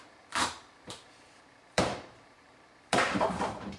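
Kitchen knife being forced through a raw spaghetti squash on a cutting board. There are a few light knocks, a sharp thud about two seconds in, then almost a second of rough crunching and scraping as the squash splits open.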